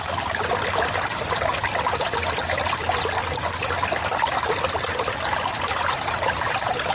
Went out for a walk with my recording gear to a woods not far from my home. Due to the amount of rain we have had recently there is quite a lot of water running off the fields and it has created a few extra streams in this woods, which are usually dry in the summer. I found a nice little spot to record the trickling of the water.
Weather - Cold, Dry, partly cloudy and a light breeze
Microphone - 2 x DPA4060
Recorder - Sound Devices Mixpre-D & Tascam DR100
Cornwall, UK